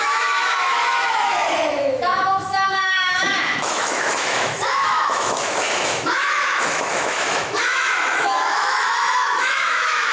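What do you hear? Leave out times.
A class of young children chanting and shouting loudly together, the voices rising and falling in pitch.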